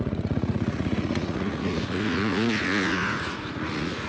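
Dirt bike engine running close by with a fast, even firing beat, its pitch wavering up and down several times. A hiss swells and fades about halfway through.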